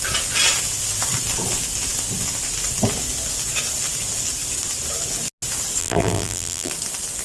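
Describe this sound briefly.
Chicken pieces, green beans and sweet corn sizzling steadily in oil on a flat tawa, with a few short knocks scattered through.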